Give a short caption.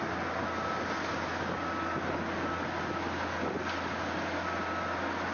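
Art's Way TOP-SPREAD bale spreader running steadily under load, shredding a bale and throwing the straw, over the steady drone of the carrying machine's engine.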